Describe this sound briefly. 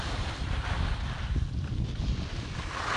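Wind buffeting the microphone while skiing downhill.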